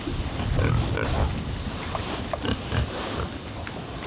Soundscapes > Nature
Pigs grunt and oink
Recorded in a farm at Ourches village (Drome, France) with a stereo microphone audiotechnica BP4025. Enregistré à Ourches dans la Drôme (France) avec un micro stéréo audiotechnica BP4025.
oink, cochon, farm, pig